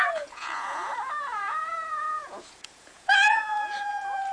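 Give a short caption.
Small Pomeranian howling in high, drawn-out calls that slide down in pitch.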